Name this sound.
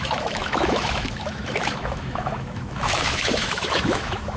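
fish splashing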